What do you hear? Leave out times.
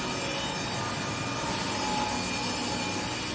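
DeWalt DWE7470 10-inch jobsite table saw running on a test cut after being cleaned and reassembled.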